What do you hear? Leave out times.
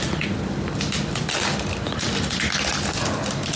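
Trading-card pack wrapper being torn open and crinkled by hand: scattered short crackles and rustles.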